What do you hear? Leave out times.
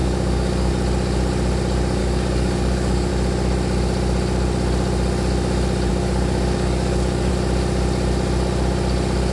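1965 Owens generator's engine running steadily at a constant speed on a mix of compressed hydrogen and oxyhydrogen (HHO) gas.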